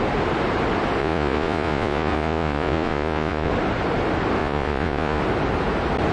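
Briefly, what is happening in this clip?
Ocean surf breaking and washing onto the shore, a steady roar of white water.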